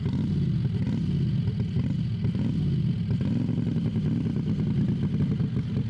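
Heavily modified Harbor Freight 670cc V-twin engine of a drag rail running under load as the rail drives over grass, its pitch rising and falling several times as the throttle is worked.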